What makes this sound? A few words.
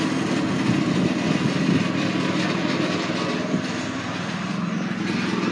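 engine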